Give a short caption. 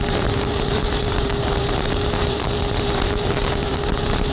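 Stick-welding arc of a 1/8-inch E7018 electrode at about 130 amps, crackling and sizzling steadily as a cap bead is dragged across the plate.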